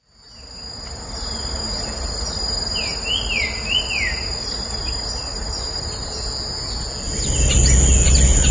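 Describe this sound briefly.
Tropical forest ambience.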